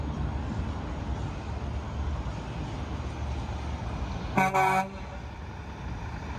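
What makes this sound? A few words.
highway traffic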